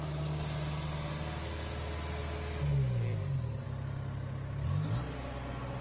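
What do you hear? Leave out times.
Kubota DC-70 combine harvester's diesel engine running steadily.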